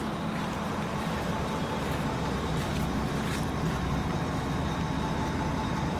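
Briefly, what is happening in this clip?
Isuzu Gala coach's diesel engine idling steadily, a low even rumble with a faint steady whine above it.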